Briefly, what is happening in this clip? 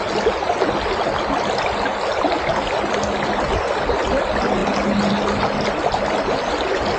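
Shallow river water running over rocks and gravel, a steady babble.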